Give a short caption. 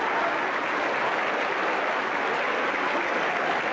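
Audience applauding steadily, a dense even sound of many hands clapping.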